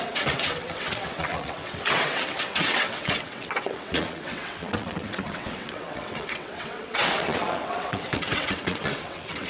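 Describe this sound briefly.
Foosball table in play: the ball and rods give sharp clicks and knocks in quick irregular runs as the ball is struck by the player figures and hits the table walls.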